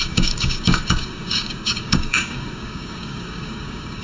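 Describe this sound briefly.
Marble pestle pounding and grinding herbs and garlic in a marble mortar.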